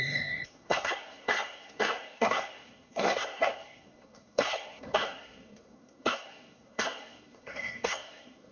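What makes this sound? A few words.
pneumatic wrench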